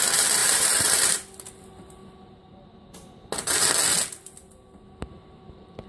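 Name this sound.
welder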